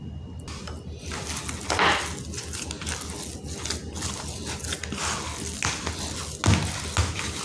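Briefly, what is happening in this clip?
A hand mixing ground egusi (melon seed) with blended onions in a plastic bowl: faint, irregular rustling as the mixture is worked and squeezed.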